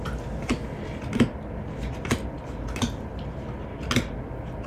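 Topps baseball cards being flipped one at a time from a stack held in the hands, each card giving a short crisp snap, about one a second.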